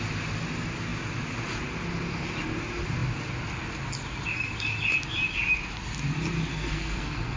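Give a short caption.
Steady low engine rumble of road traffic.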